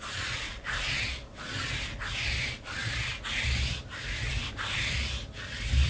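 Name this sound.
lint roller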